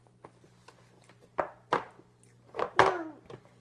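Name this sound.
plastic lid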